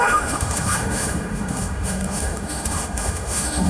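Steady background noise with a short, pitched beep about a quarter second in, and a faint low hum in the second half.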